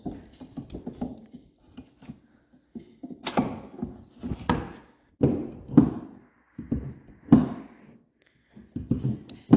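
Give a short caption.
Hand grease gun being worked on a snowmobile's suspension grease fittings.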